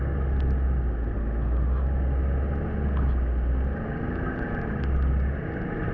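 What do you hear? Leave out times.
Snowmobile engine running steadily as the sled rides along a trail. Its low drone drops away briefly a few times, with scattered sharp clicks throughout.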